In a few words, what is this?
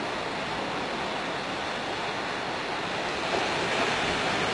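ocean waves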